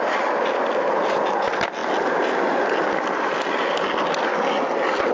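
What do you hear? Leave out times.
Skateboard wheels rolling over concrete, a loud steady rumble, with a few sharp clacks of the board against the ground.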